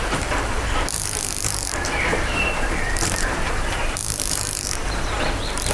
Sasino, summerhouse at Malinowa Road - wing
an insect beating its wing on a wooden plank. light rain and drops falling from roof and trees after a downpour. (roland r-07)